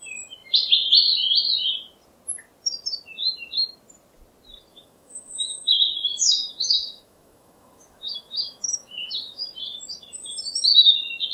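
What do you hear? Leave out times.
A songbird singing.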